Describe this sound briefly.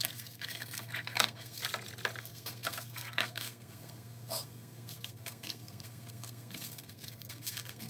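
Paper and craft materials handled on a wooden tabletop.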